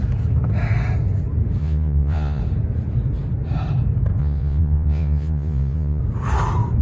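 A man breathing hard during bodyweight exercise: four short, sharp exhalations, over a steady low rumble.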